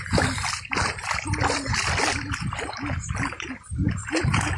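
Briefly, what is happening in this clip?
Water splashing and churning irregularly as a hooked fish thrashes at the surface of a shallow river, pulling against the fishing line.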